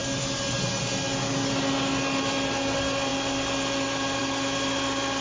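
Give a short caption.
Steady hum and whir of a powered-up Daewoo Puma 2500LM CNC turn-mill center standing idle, not cutting.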